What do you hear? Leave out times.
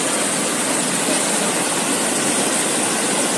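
Fast-flowing floodwater of a swollen, muddy river rushing.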